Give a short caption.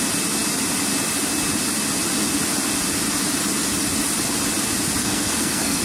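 Commercial bubble-type vegetable washing machine running: a steady rush and hiss of water churned by air bubbles and sprayed from rows of nozzles, over a constant machine drone.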